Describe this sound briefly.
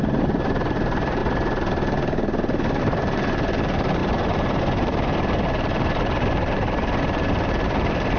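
Helicopter in flight, heard from inside the cabin with the side door open: a loud, steady rush of rotor and engine noise with a thin steady high whine over it, unchanging throughout.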